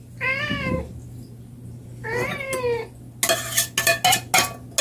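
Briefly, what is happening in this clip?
Cats meowing again and again, begging for food.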